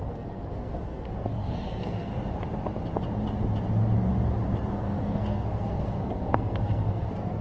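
Low, steady rumble of motor-vehicle traffic and engines from the street, swelling from about a second in and loudest around the middle, with one sharp click near the end.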